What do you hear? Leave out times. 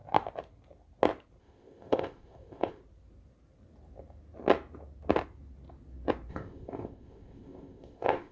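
Soft edible chalk being bitten and chewed.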